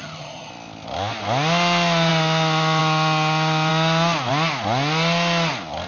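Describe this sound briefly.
Chainsaw bucking an oak log into blocks.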